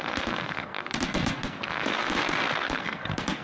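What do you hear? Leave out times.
Aerial consumer fireworks going off in quick succession.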